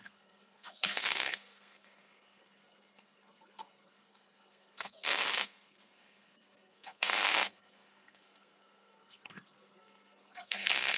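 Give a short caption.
MIG welder laying short welds along a steel plate seam.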